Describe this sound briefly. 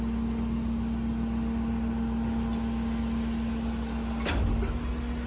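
Ford F-550 diesel running steadily with a hydraulic whine from the crane's hydraulics as the Stellar 5521 crane boom is moved. The whine dips and shifts pitch a few times, and several sharp knocks come through.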